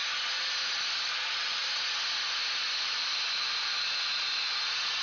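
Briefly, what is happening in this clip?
Angle grinder with an abrasive disc running without a break, cutting into the steel laminated core of a microwave oven transformer. The sound is a steady, loud grinding, with most of its energy high up and a faint motor whine beneath.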